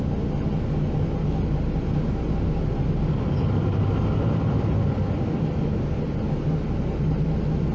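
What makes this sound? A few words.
bus engine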